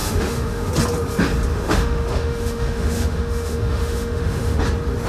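Tver-built sleeping car (model 61-4179) rolling slowly into a station, heard from inside the compartment: a low rumble with a steady hum and a few irregular sharp clicks of the wheels over rail joints and points.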